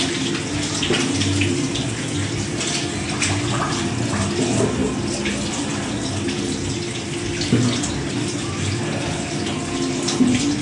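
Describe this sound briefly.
Kitchen tap running into a sink as vegetables are rinsed under it, with occasional small knocks.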